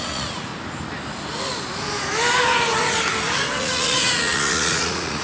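FPV quadcopter's brushless motors and propellers whining, the pitch wavering up and down with the throttle. It grows louder a little over one and a half seconds in.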